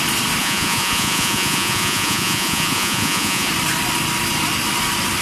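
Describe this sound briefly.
A small engine running at a steady speed, an even drone that does not change.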